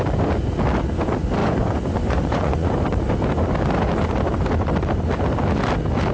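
Wind buffeting the microphone of a camera on a moving motorcycle: a steady rushing noise with frequent short gusts.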